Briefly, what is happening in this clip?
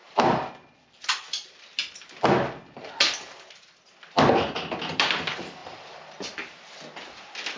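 A hammer striking the wooden stud of an old lath-and-plaster tabique wall.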